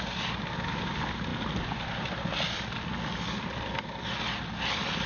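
Handheld garment steamer running on the sofa's fabric upholstery: a steady hum and hiss, with the hiss swelling now and then as it is moved over the cushions.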